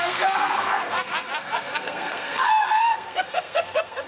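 Several people giggling and laughing in short, repeated bursts, mixed with indistinct voices.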